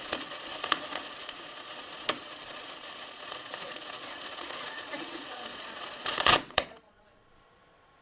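Podium gooseneck microphone being bent and adjusted by hand: handling noise, a steady crackle with scattered clicks and knocks, and a loud rustling burst with a sharp click near the end before the noise stops abruptly. The mic makes this noise every time it is touched.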